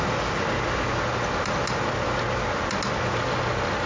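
Clicks on a laptop's pointing-device buttons: two quick double clicks, one about one and a half seconds in and another about a second later, over a faint steady room hum.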